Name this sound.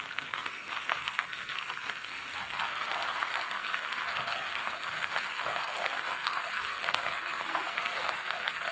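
rain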